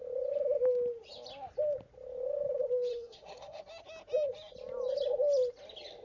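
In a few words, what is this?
dove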